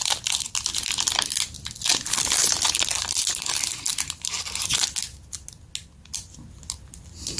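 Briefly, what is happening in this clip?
Foil wrapper of a trading-card pack being handled, crinkled and torn open by hand.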